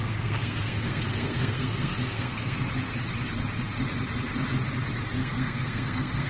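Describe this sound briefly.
1980 Oldsmobile Cutlass 442 engine idling steadily.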